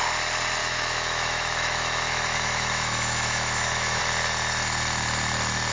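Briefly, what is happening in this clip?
Milwaukee Fuel Hackzall one-handed reciprocating saw cutting through 1½-inch ABS drain pipe.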